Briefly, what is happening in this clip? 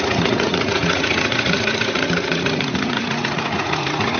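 Yamaha NMAX scooter's single-cylinder engine running with its CVT cover off, making the steady, rough, knocking clatter that is the owner's complaint, likened to a rice-mill engine.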